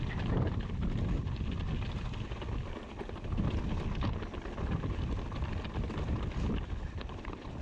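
Wind buffeting the microphone of a camera carried on a moving mountain bike, a loud rumbling rush with scattered clicks and rattles from the bike and trail.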